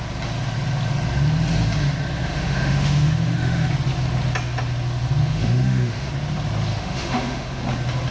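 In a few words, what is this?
jeep engine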